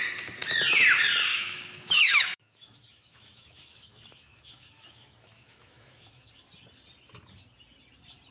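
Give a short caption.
Blue-and-gold macaw chick squawking over and over, harsh calls that each drop in pitch, coming in quick runs.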